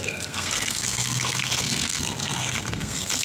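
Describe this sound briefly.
Water running from a garden hose, trickling and splashing onto soil and plants as they are watered.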